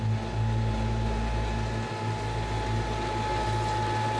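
Blacksmith's forge with its air blower running: a steady hum and rush of forced air feeding the fire.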